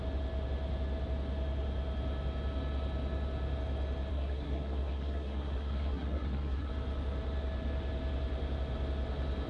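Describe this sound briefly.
Helicopter cabin noise in level flight.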